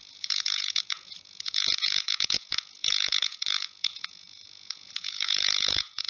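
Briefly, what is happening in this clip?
Electrical crackling and sputtering of a neon sign flickering on: irregular sharp clicks and buzzing bursts.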